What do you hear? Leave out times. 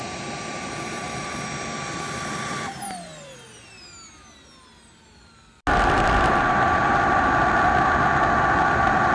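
Small turbine engine of a radio-controlled jet whining steadily at idle.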